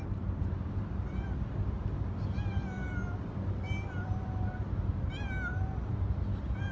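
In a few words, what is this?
cat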